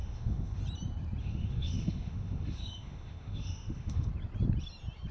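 Birds calling in a series of short, repeated chirping notes over a low steady rumble.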